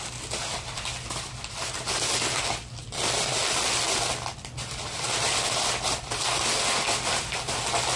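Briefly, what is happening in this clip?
Plastic packaging crinkling and rustling in the hands as someone struggles to tear it open.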